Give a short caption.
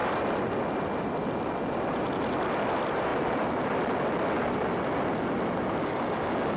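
Cessna 182 Skylane's piston engine and propeller running steadily on final approach: a constant dense drone mixed with rushing airflow.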